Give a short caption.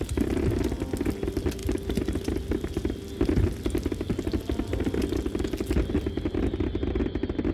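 A frying pan bursting into flame.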